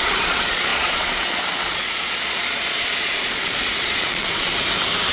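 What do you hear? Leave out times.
Bosch Unlimited Serie 6 Pro Animal cordless stick vacuum running with its motorised ProAnimal brush head on carpet, picking up pet hair. A steady motor whine.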